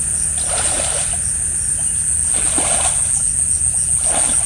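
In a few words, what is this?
wading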